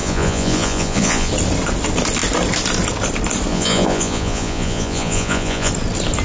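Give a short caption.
Close-miked eating: chewing and wet mouth sounds.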